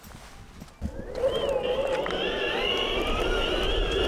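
Electric skateboard starting off: a high whine from its motor that wavers and then slowly rises as it picks up speed, over the rumble of the wheels on pavement, beginning about a second in.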